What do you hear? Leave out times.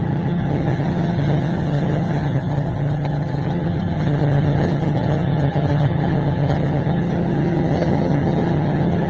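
Engine of an off-road utility vehicle running as it drives along a dirt trail, its pitch rising and falling repeatedly with the throttle.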